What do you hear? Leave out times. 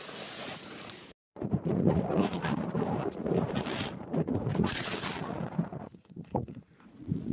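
Speech: voices talking in short spells with brief pauses.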